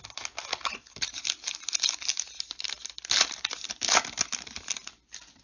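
A baseball card pack's wrapper being torn open by hand: irregular crinkling and ripping, with two sharper rips a little past the middle.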